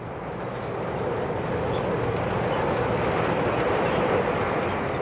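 A steady rushing noise that swells for about four seconds and begins to fade near the end.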